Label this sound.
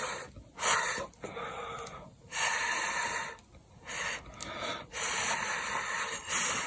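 straw blowing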